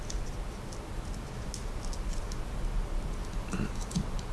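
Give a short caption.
A few faint, irregular clicks and taps of small metal parts as hands work the hammer strut and hammer spring on a SIG Sauer P229 pistol frame, pushing the strut back to take off the spring tension.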